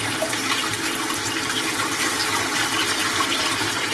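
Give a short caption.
Kitchen tap running into a pot of boiled octopus while the cooking water pours over its rim into a stainless steel sink.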